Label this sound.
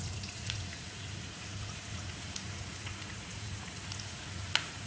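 frying oil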